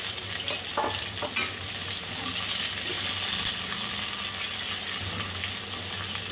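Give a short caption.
Thick-sliced onions sizzling as they fry in hot oil in a kadhai, stirred with a flat spatula that knocks against the pan a few times.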